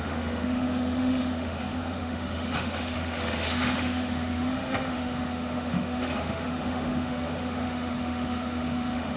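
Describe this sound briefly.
Hyundai crawler excavator's diesel engine running steadily under digging load, with a few faint knocks of the bucket on rock.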